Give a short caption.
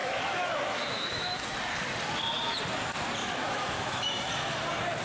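Busy, echoing indoor volleyball hall: many overlapping voices.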